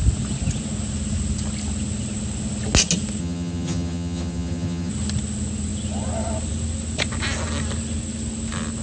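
A baitcasting fishing reel clicks once sharply about two and a half seconds in, with a softer click right after, as the rod is readied and cast. A steady low hum runs underneath.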